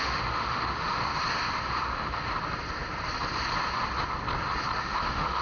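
Motorboat under way: a steady rush of engine and water noise, with wind on the microphone. A few short ticks come in the second half.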